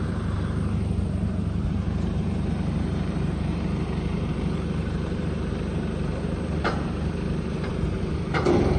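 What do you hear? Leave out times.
Garbage packer truck's engine idling steadily.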